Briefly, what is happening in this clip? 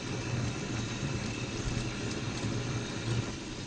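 Fish sizzling on an outdoor grill under a steady low rumble, with a few sharp knocks.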